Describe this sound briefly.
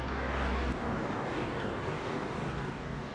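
A motor vehicle's engine and tyre noise passing on the road.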